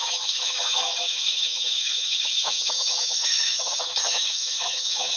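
Bench drill press running with a hole saw boring into a clamped wooden block: a steady hiss with a faint steady hum and light scattered ticks.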